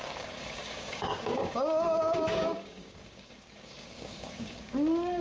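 Food sizzling in a pot on the stove, with clattering of a pot lid and utensils about a second in and again mid-way. A woman's voice hums a held, wordless note in the middle and again near the end.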